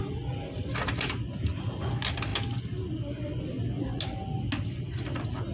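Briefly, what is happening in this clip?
Scattered sharp clicks and crackles of a thin plastic anti-fog film and its backing being handled and pressed onto a helmet visor by hand.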